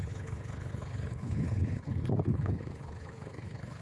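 Mahindra CJ500 jeep's diesel engine idling steadily as the jeep crawls along by itself in first gear and four-wheel-drive low, with no throttle applied.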